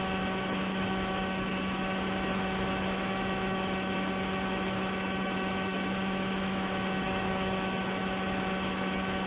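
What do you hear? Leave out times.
Electric motor and propeller of a Tek Sumo RC flying wing, heard from its onboard camera.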